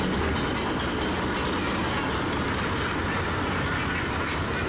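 Barge engine running steadily at close range, a loud, constant rumble with a dense churning noise over it.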